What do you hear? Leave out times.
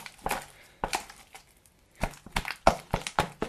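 Homemade slime being kneaded and stretched by hand: a rapid, irregular series of clicks and pops.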